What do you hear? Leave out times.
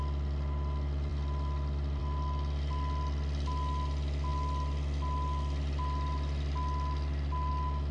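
JLG 150HAX boom lift's motion alarm beeping in an even, unbroken string of high beeps while the boom moves, over the steady drone of the lift's diesel engine running.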